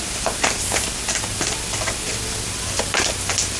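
Soft, irregular clicks and taps of an oracle card deck being shuffled by hand, with a cluster of louder ones about three seconds in.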